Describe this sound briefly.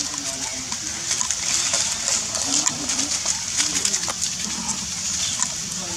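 A few short, high squeaky animal calls over a faint outdoor background.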